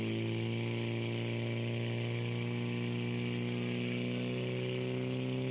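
Portable fire pump engine running at high revs under load, a loud, steady, pitched drone that rises a little near the end, as it drives water through the hose lines to the jets.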